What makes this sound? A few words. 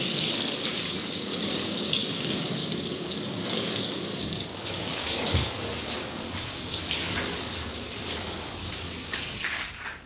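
pouring water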